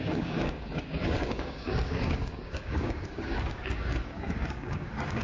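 Road and wind noise from a car driving through city traffic, heard from a camera mounted on its roof: an uneven low rumble with wind buffeting the microphone.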